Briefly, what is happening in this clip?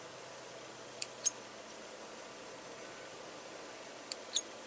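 Small scissors snipping the excess edges off a dried air-dry paper-clay moulding.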